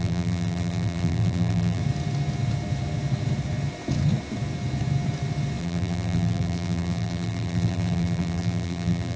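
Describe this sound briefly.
Delta 3D printer running through a print: a steady whirring hum from its stepper motors and cooling fan.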